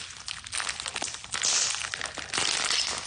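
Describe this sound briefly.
Slime packed with colourful beads squeezed and kneaded by hand, crackling and crunching in quick irregular bursts.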